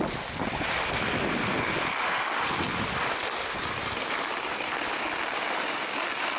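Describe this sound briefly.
Wind rushing on the microphone of a camera carried down a ski run, mixed with the hiss and scrape of snow being slid over, as a steady loud noise.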